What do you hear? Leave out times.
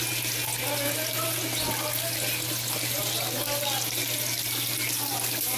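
Water splashing and trickling steadily into a fish tank, with many small droplet clicks and a steady low hum underneath.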